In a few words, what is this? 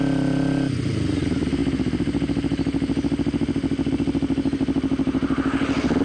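motorcycle engine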